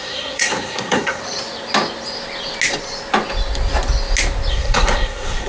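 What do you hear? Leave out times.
Sharp clicks and rattles of plastic connectors and wiring as a washing machine's wiring loom and control board are worked loose by hand with pliers.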